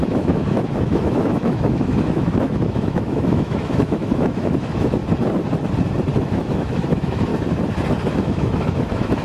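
LMS Princess Coronation Pacific 6233 Duchess of Sutherland, a four-cylinder steam locomotive, working hard up a steep bank, with the clatter of its train of carriages, heard from an open carriage window with heavy wind rush on the microphone. The noise is loud and steady throughout.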